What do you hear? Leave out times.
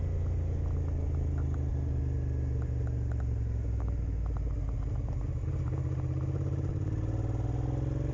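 A motorcycle engine runs under way while the bike is ridden. Its pitch climbs and falls several times.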